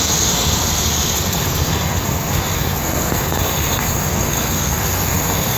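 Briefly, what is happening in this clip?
River water running over shallow rocky riffles, a steady rush.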